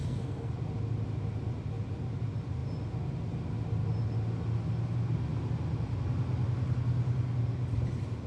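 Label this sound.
bus engine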